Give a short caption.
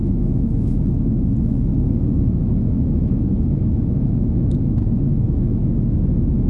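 Steady low roar of the engines and rushing air inside the cabin of an Airbus A330-900neo in flight, heard from a seat beside its Rolls-Royce Trent 7000 engine, with a faint steady hum running through it.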